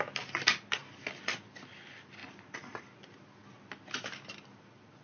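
Handling noise: scattered light clicks, taps and rattles of small hard objects being moved about on a desk, a cluster in the first second and another about four seconds in.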